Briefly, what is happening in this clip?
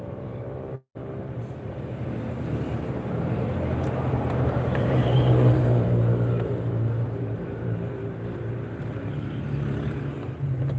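Motor vehicles passing by.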